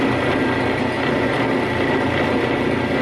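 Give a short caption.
JET drill press running, its bit drilling a hole through a metal L bracket.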